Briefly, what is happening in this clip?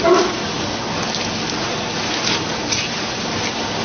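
Pot of broth heating on a gas stove burner, a steady hiss and light bubbling, with a few short crinkles and taps as chicken bouillon cubes are unwrapped and dropped in.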